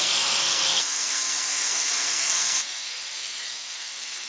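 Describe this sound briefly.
Angle grinder running with a thin 3D-printed PLA plastic cutoff disc pressed into a block of wood: a steady high whine over a harsh grinding hiss.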